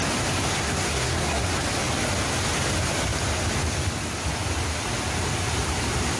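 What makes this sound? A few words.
flowing water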